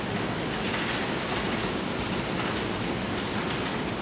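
Steady hiss with a low hum under it, without events: room tone picked up by an open microphone.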